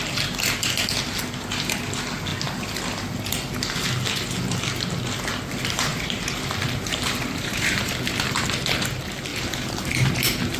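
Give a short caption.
Several cats crunching dry kibble: an irregular patter of small crunches and clicks.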